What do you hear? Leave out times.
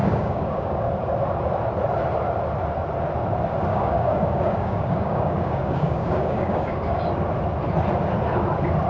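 London Underground 1972 Tube Stock train running at speed through a tunnel, heard from inside the carriage: loud, steady running noise of wheels on rail and traction equipment.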